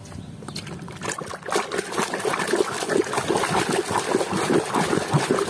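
Plastic toy truck being swished and scrubbed by hand through a basin of muddy water: irregular splashing and sloshing that picks up about a second in and stays busy.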